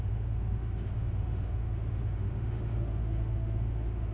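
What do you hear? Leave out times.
Valtra tractor's diesel engine running steadily, heard from inside the cab as the tractor drives over the silage clamp to pack it down.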